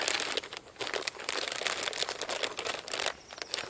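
Clear plastic packaging bag crinkling and rustling as it is handled and pulled open, a dense run of small crackles with a brief lull about three and a half seconds in.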